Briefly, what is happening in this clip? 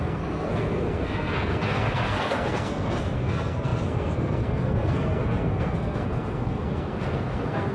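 Empty covered hopper cars of a freight grain train rolling past on jointed track, a steady rumble and rattle of steel wheels on the rails.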